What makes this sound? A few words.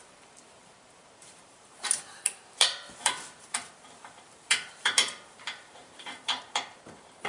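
wrench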